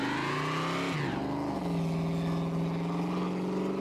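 Car engine revving hard during a burnout, a single rear tyre spinning and smoking on the pavement: the one-wheel 'tire fire' of an open differential. The engine pitch climbs, drops sharply about a second in, then holds high and steady.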